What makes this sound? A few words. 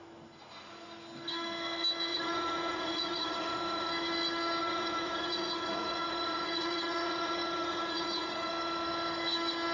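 CNC router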